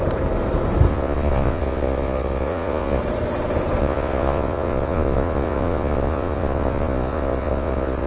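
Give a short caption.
BMW G 650 GS Sertao's single-cylinder engine running steadily at low speed on a slow ride over a rough gravel track, its pitch wavering slightly.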